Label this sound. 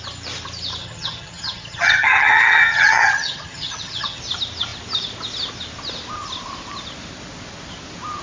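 junglefowl rooster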